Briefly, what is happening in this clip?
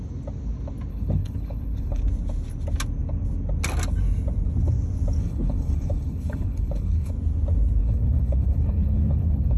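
Car driving, heard from inside the cabin.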